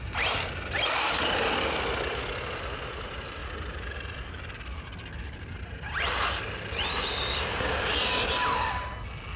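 Losi Baja Rey 2.0 radio-controlled truck's electric motor whining with its tyres rushing on pavement as it speeds past, in two passes: a loud one about half a second in, and another from about five and a half seconds in with the motor whine rising and falling.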